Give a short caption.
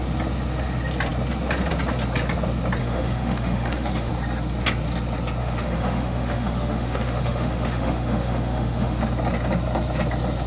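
Komatsu PC88MR excavator's diesel engine running at idle.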